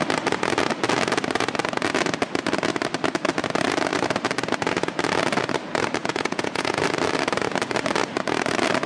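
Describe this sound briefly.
Aerial fireworks display.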